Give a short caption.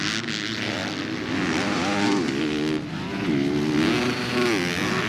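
Several motocross bikes' engines revving hard and backing off over and over, their overlapping pitches rising and falling with throttle and gear changes.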